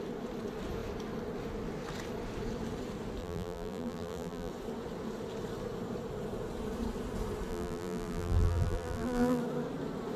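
A honeybee swarm buzzing at close range, a steady hum. A brief low thump about three-quarters of the way through.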